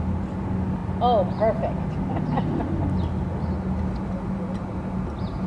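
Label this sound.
street ambience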